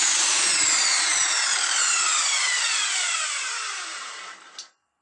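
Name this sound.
circular saw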